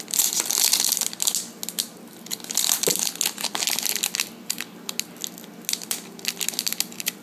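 Foil wrapper of a trading-card pack crinkling and tearing as fingers work it open, in two loud bouts of rustling about a second and two and a half seconds in, then scattered small crackles.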